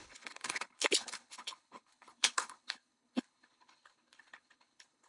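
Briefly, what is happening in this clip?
Handling noise: a string of knocks, clicks and rustles as the camera is picked up and repositioned.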